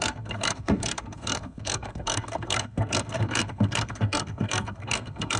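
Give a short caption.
Ratchet socket wrench clicking rapidly as it runs in the bolt holding a hood strut ball-stud bracket.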